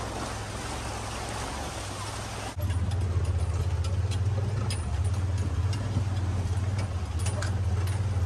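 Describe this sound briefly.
Side-by-side UTV engine running steadily as it drives up a shallow creek, with water splashing around the tyres.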